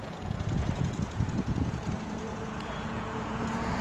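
Wind buffeting a phone microphone over the noise of road traffic, with gusty low rumbles in the first half and a steady low hum coming in about halfway.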